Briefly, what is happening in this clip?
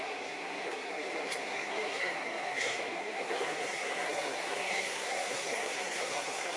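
Budapest Metro Line M4 train running through a tunnel, heard from inside the car.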